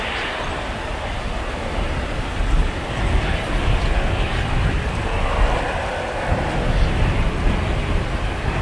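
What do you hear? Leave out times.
Airbus A321neo jet engines at takeoff thrust during the takeoff roll.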